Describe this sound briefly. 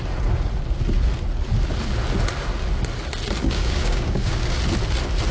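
Heavy rain beating on a car's windscreen and roof, heard from inside the cabin as a dense, steady patter of drops over a constant low rumble.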